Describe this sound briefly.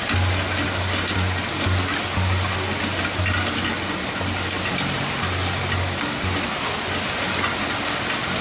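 Steady rain falling, a dense patter of many small drop clicks.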